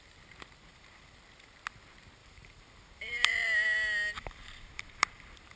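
Wind and choppy water around a paddled sea kayak, with a few short knocks of the paddle. About halfway through, one loud, high-pitched call is held for just over a second.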